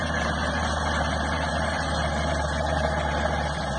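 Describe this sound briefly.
Diesel engine of heavy farm machinery running steadily: a continuous low engine hum with mechanical noise above it, with no marked revving or changes.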